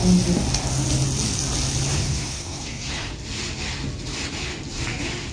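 Long-handled stiff brush scrubbing a wet carpet, water from a garden hose hissing over it. From about three seconds in the scrubbing comes as even back-and-forth strokes, roughly three a second.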